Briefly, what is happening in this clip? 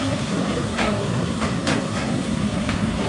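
Five-inch FPV quadcopter's brushless motors and propellers (T-Motor Velox 2207 2550KV) whining in flight under the weight of a mirrorless camera, the pitch wavering with throttle. A few sharp clicks sound over it.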